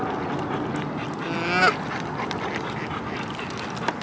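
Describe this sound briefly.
A flock of Canada geese and mallards on the water.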